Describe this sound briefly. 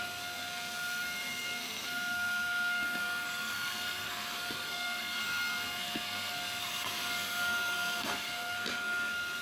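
Vacuum cleaner running steadily through its hose nozzle: a constant motor whine over rushing air, with a couple of faint knocks.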